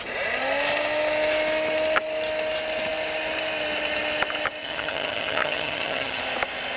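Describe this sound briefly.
Toy fire engine's small electric motor and plastic gears whirring as its ladder is raised.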